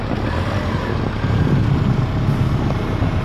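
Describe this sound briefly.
A metal snow shovel scraping through packed snow in about six quick strokes.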